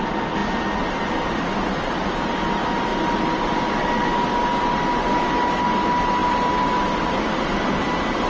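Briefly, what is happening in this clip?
Interior running sound of an Osaka Municipal Transportation Bureau 66 series early-production car with GTO-VVVF drive, gathering speed: a steady rumble of wheels on rail under a motor whine that rises slowly in pitch and grows louder.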